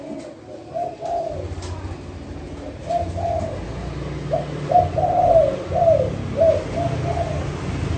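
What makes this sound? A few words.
dove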